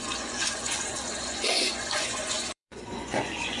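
Shrimp heating in a pan of butter and garlic, a steady sizzling hiss, with a louder scraping swell partway through as they are stirred and a sharp utensil tap on the pan shortly before the end.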